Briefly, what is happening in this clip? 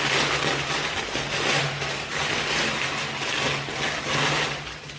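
Continuous rustling and crinkling of packaging, irregular and crackly, as a decorative pumpkin is pulled out of its bag or wrapping.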